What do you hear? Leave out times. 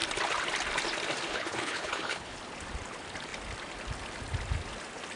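Water pouring steadily from a hose spout into a bucket standing in a brick basin, a continuous splashing trickle.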